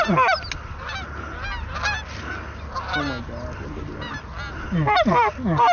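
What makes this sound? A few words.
goose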